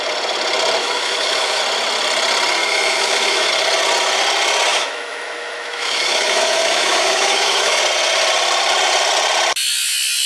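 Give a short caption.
Lathe tool cutting into the face of a spinning wooden blank on a wood lathe: a steady, high scraping of wood being sheared away, with a few brief breaks.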